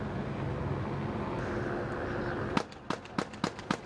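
A rapid string of six gunshots, about three a second, starting near the end, from police firing in an officer-involved shooting. Before them, a steady rumble of idling vehicles.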